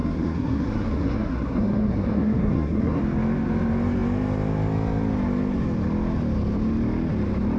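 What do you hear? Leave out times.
Can-Am ATV's V-twin engine running close up as it is ridden, repeatedly revving up and easing off.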